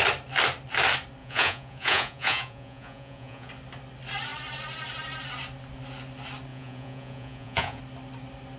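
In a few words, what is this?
impact driver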